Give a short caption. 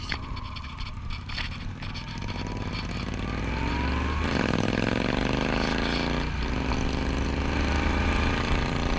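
Cruiser motorcycle engine running at a standstill.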